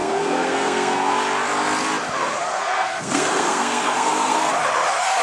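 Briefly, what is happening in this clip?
Vintage pickup race truck's engine accelerating flat out, its pitch climbing, dropping at each of two gear shifts and climbing again, with tire squeal and wind noise.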